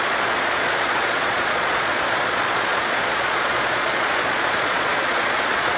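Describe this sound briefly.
Heavy rain pouring down steadily: a dense, even hiss of countless drops striking wet ground, unchanging throughout.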